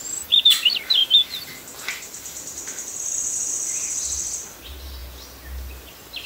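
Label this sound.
bird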